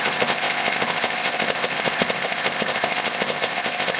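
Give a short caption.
Industrial automatic pattern sewing machine running continuously, stitching out a logo with a fast, even needle rhythm and no pauses.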